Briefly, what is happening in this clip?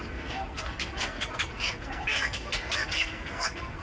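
Black-crowned night heron nestlings giving rapid clicking, clucking begging calls in repeated bursts.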